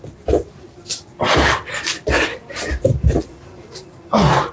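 Hard, forceful exhales of a person exercising flat out, with dull thumps of hands and feet landing on a floor mat during burpees. The two strongest exhales come about one and a half seconds in and near the end, and the last one is partly voiced.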